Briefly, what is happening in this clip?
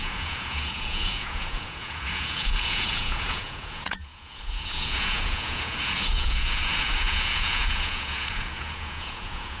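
Kona Process 167 mountain bike riding fast down a dirt trail: wind rushing over the microphone and the tyres rolling and rattling over the ground, with a low rumble from bumps.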